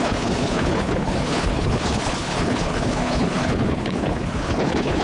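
Bass boat under way in choppy water: heavy wind noise on the microphone and rushing water, with the outboard motor droning underneath.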